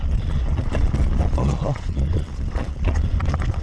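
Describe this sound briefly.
Mountain bike ridden fast down loose dirt singletrack: a constant low rumble of tyres and wind on the microphone, with irregular rattles and knocks as the bike jolts over the rough trail.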